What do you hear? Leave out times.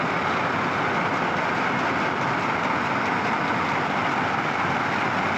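Weaving looms running in a textile mill: a steady, loud, unbroken mechanical clatter.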